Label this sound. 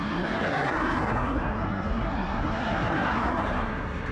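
car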